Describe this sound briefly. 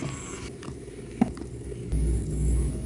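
A kitchen knife cutting young corn on a plastic cutting board.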